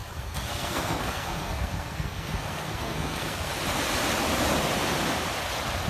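Small ocean waves breaking and washing up the beach, with wind buffeting the microphone. The surf swells to its loudest about three and a half to four and a half seconds in as a wave breaks.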